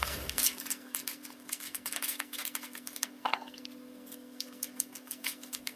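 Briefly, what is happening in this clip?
Steel margin trowel stirring and scraping a stiff, damp concrete patching mix in a cut-down metal paint can.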